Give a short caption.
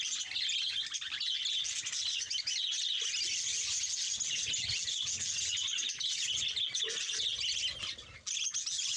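A flock of budgerigars chattering without pause, a dense mass of high chirps and warbles from many birds at once.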